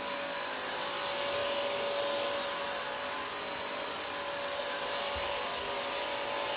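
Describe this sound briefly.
Bissell CrossWave wet-dry vacuum mop running while it mops a tile floor: a steady whine over an even rush of suction, swelling a little as it is pushed back and forth.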